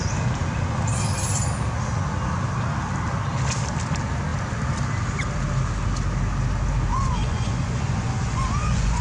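Steady outdoor background rumble, deepening a little past the middle, with a few short, faint chirps near the end.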